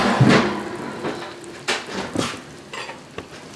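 Clatter of an enamelled cast iron skillet and utensils on a stovetop: a loud knock at the start, then a few lighter knocks and scrapes that fade away.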